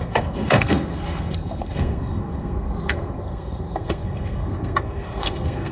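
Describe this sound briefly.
Scattered taps, knocks and clicks of a level and hand tools against lead flashing and roof tiles as the step flashings are marked out.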